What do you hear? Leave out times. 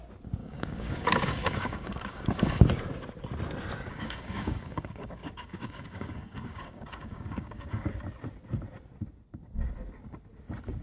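Hands working at a car's cabin air filter housing behind the fuse panel: irregular scraping, rustling and plastic knocks.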